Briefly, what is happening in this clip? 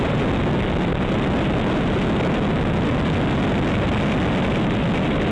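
Honda CBR600 inline-four motorcycle riding at road speed, its engine drone blended with heavy wind noise on the bike-mounted camera's microphone, loud and steady throughout.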